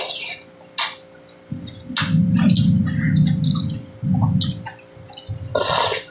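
Close-up eating sounds of fish and shrimp soup: sharp wet mouth clicks and smacks as spoonfuls are taken and chewed, with a low muffled chewing sound from about one and a half seconds in.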